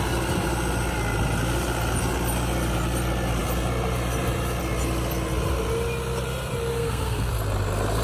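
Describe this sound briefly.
Heavy diesel engine of earthmoving machinery running steadily, its note rising and falling slowly as it works.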